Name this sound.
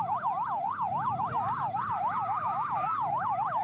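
siren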